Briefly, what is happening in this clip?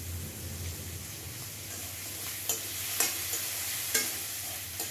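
Chopped vegetables frying in oil in a metal kadai on a gas burner, with a steady sizzle and a low hum underneath.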